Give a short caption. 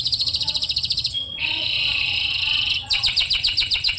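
Canary singing long rolling trills.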